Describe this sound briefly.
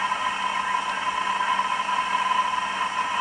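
Steady hiss with a constant high-pitched tone running through it, with no distinct events.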